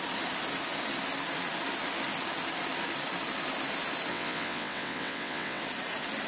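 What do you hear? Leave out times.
F-35B Lightning II's F135 turbofan engine running on the ground.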